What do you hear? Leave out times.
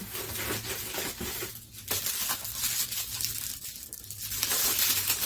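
Packaging rustling, crinkling and tearing as the next item is unwrapped.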